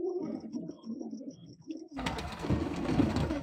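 Pigeons cooing, a low pulsing murmur; about two seconds in, a loud rustling noise takes over, the bird being handled close to the microphone, with the cooing still under it.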